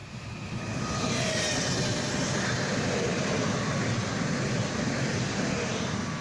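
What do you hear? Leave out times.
Stadler FLIRT electric multiple unit passing at speed.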